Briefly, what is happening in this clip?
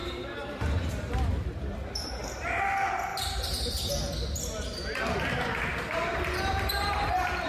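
A basketball bouncing repeatedly on a wooden gym floor during play. Indistinct shouts from players and onlookers ring out through the large hall.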